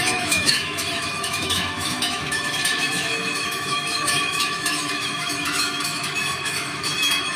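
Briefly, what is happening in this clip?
Many large cowbells clanging and ringing over each other as a herd of Holstein cows walks past, each cow's bell swinging with its stride.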